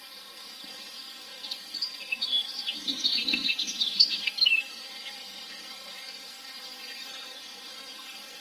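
A bird chattering in a quick run of high chirps for about three seconds, with a brief low rough sound under it near the middle, over a faint steady hiss.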